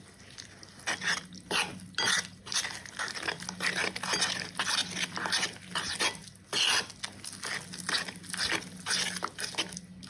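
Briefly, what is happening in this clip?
Metal spoon stirring a thick cornflour-and-flour batter in a bowl, wet scraping strokes with the spoon knocking against the bowl, fast and irregular.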